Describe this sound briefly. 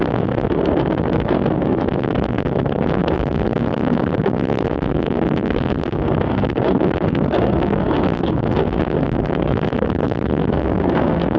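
Loud, steady wind rush over the microphone of a camera mounted on a road bicycle descending at about 35 to 45 km/h.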